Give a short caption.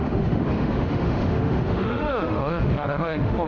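Kasinski Comet GTR 650 V-twin engine idling at a stop.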